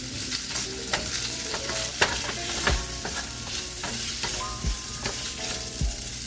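Chicken pieces sizzling in oil in a frying pan, stirred and pushed around with a plastic spatula. Several knocks come as the spatula hits the pan.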